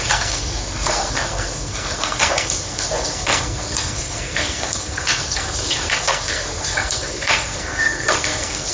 A raw recording of thunderstorm that my father recorded, Istanbul, Turkey. Heavy thunderstorm interrupting sleep at 3 am (but it didn't wake me up)